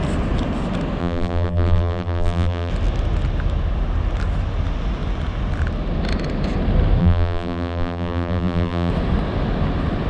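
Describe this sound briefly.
Wind buffeting the microphone outdoors: a steady gusting rumble over a wash of open-air noise, with a few faint brief ticks.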